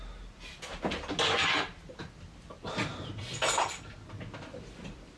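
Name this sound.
desk rummaging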